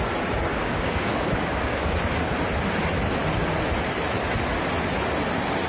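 Fast, churning floodwater rushing steadily, with wind buffeting the microphone in uneven low gusts.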